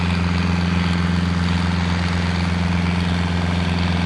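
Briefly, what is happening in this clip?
Deutz tractor's air-cooled diesel engine running at a steady, unchanging pitch under heavy load as it drags a tractor-pulling sled.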